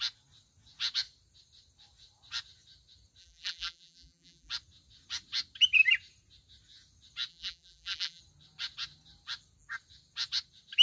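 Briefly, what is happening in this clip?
Bông lau bulbuls calling.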